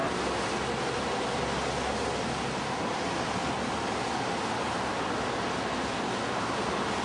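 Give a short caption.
Engine noise running steadily.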